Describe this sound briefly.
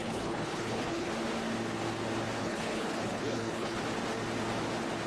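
New York City subway train standing at the platform with its equipment running: a steady low electrical hum with fainter overtones over a constant rumble and hiss.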